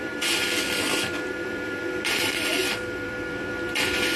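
Stick welding with an inverter arc welder: three short bursts of arc crackle, each under a second, as the electrode strikes and burns, with a faint steady high tone underneath.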